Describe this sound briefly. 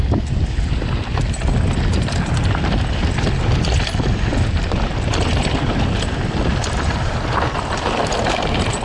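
Mountain bike riding over loose dirt and stones, tyres crunching and the bike rattling with frequent sharp clicks, while wind buffets the microphone with a heavy rumble.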